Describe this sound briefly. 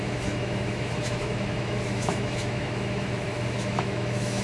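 Steady low mechanical hum of a running appliance, unchanging throughout, with a few faint ticks.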